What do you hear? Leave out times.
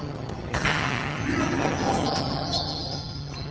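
Live basketball game sound in a gym: the ball bouncing on the hardwood floor, sneakers squeaking in short high chirps, and players calling out, all echoing in the hall.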